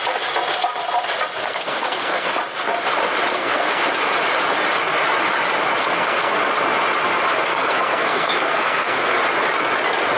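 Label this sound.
train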